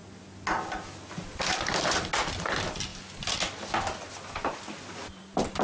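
Objects being handled at a desk: a run of irregular clicks, knocks and clatter, denser in the middle and near the end, over a low steady hum.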